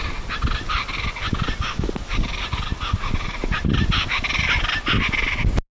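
Irregular animal calls over scattered low thumps, cutting off suddenly near the end.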